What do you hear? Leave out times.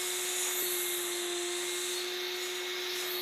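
Vacuum motor of a curtain-cleaning machine running steadily, drawing air through a hose and hand-held wand: a constant hum over the rush of suction.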